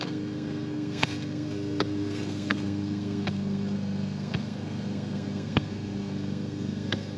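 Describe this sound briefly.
A mattock chopping into hard, stony soil.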